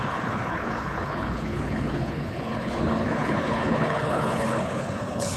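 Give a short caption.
Street traffic going by.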